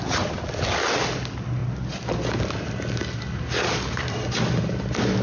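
Thick slime mixed with soft clay being squished, stretched and folded by hand: irregular squishing sounds with several louder pops, about one a second.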